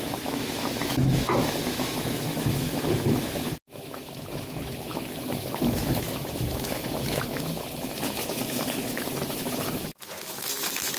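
Thick coconut-chili rendang sauce with jengkol beans simmering and bubbling in a wok, with a sharp knock of the spatula against the wok about a second in. The crackling gets busier near the end.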